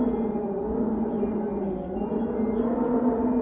Haunting Arizona Wind 2021
A haunting wind in southern Arizona with windchimes. Recorded at an alpaca farm.
haunting, wind, wind-chimes, field-recording, desert